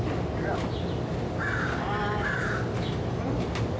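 A harsh bird call, a single caw lasting about a second, near the middle.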